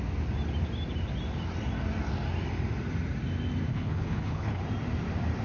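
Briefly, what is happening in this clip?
Busy city street traffic: a steady rumble of motorcycle and car engines passing close by.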